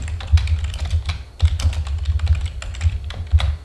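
Fast typing on a computer keyboard: a quick, uneven run of key clicks over a dull low thump, stopping shortly before the end.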